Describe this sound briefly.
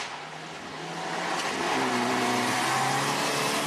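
Rally cars driven flat out on gravel special stages, one pass after another, the first a Volvo 240. Each engine revs up and drops through gear changes, with gravel and tyre noise loud at times.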